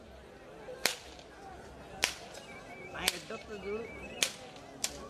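Six sharp whip cracks, about one a second, as handlers urge on a pair of bullocks hauling a weighted load.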